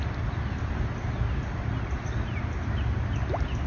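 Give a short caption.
Scattered small water drips and light splashes at the surface.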